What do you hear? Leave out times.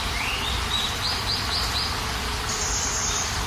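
Steady rain hiss with birds calling over it.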